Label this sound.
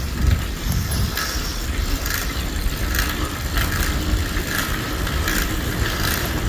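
bicycle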